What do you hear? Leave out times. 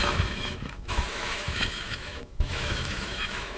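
Fingers crushing and crumbling dry, powdery pink and green clumps: a steady gritty crunching that comes in long passes broken by several short pauses.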